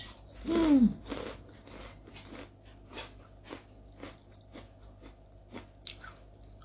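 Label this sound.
chewing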